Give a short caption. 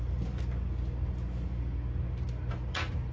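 Steady low machine hum throughout, with a few sharp clicks and taps from fiber tubes being handled and fitted into a plastic splice closure.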